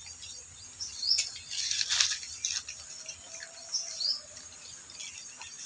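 German Shepherd chewing and biting a sugarcane stalk, faint scattered crunches, loudest about two seconds in. Small birds chirp a few times.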